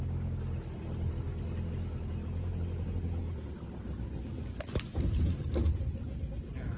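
A small boat's motor running slowly at low revs, a steady low hum that eases off about three and a half seconds in. A few sharp knocks follow near the end.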